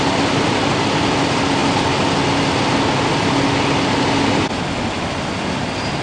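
Steady drone of idling fire-truck diesel engines with a low hum. It drops to a quieter steady rumble about four and a half seconds in.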